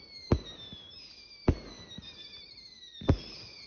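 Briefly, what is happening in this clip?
A volley of firework shots going off in quick succession.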